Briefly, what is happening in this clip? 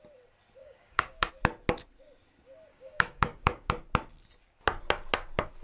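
Mallet striking a carving chisel into a wooden log.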